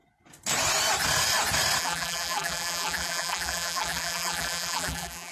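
2006 Nissan Altima four-cylinder engine being cranked over on the starter with its spark plugs out for a compression test: a steady cranking drone with a rhythmic pulse about twice a second. It starts about half a second in and stops shortly before the end.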